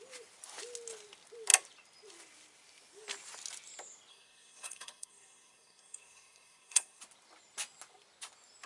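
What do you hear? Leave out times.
Outdoor ambience.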